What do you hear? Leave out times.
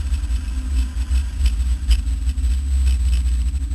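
Car engine and road rumble heard from inside the cabin on a track lap, with a heavy low drone and an engine note that climbs and falls.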